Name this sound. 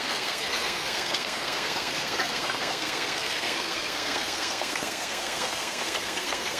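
rain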